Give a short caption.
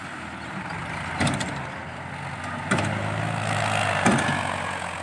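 Diesel engine of a Hino dump truck running and revving while the truck tips its bed to dump a load of soil.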